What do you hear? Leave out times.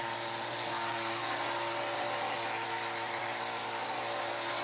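Gypsum plaster being sprayed from a Powermix Alpha plastering machine: a steady hiss of compressed air and plaster at the spray gun over the machine's steady hum of motor and rotor-stator pump, without a break.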